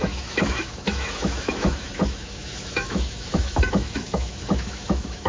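Meat stir-frying in a hot oiled pan: steady sizzling, with a spatula scraping and knocking against the pan about three times a second.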